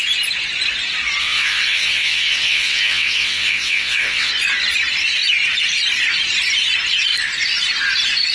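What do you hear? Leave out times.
Many songbirds singing together: a dense, steady chorus of overlapping chirps.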